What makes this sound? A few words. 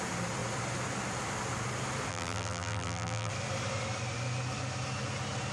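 boat engine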